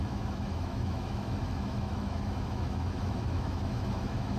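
Steady low hum and air noise of running HVAC machinery, with no distinct clicks or changes.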